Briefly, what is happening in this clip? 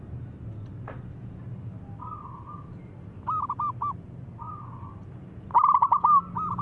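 Zebra dove (perkutut) cooing.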